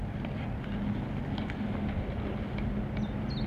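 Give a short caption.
Bicycle riding over a rough dirt track.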